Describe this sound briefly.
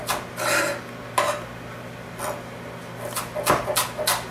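Chef's knife chopping chives on a cutting board.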